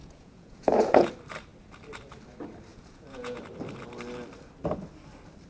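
Room voices murmuring, with a louder short sound about half a second in, and a few light clicks of a 3x3 speedcube being turned over in the hands, with one sharper click near the end.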